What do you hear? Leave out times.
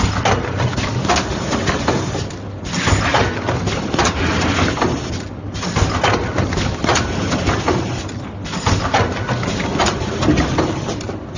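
Soap production machinery running.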